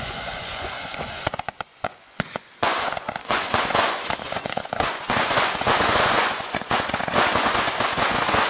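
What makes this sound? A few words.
firework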